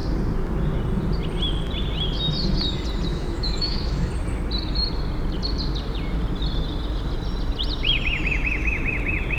inside the pool, mariborski otok - with umbrella, rain stops
grey clouds feel heavy ... slowly passing above the old trees; lowered veils had stuck inside the naked crowns
Mariborski otok - površinsko geomorfološki in botanični naravni spomenik, Kamnica, Slovenia